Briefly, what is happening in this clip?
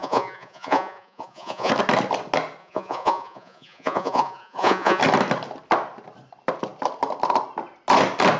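Plastic sport-stacking cups clattering and clicking on a table as they are stacked up and down at speed through a timed cycle. A few single knocks come first.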